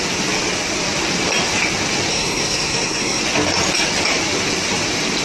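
A few light spoon clicks and taps as chilli powder is spooned into a pan of simmering tomato purée: one sharp click about a second in, then a quick cluster of three or four near the end, over a faint steady hiss.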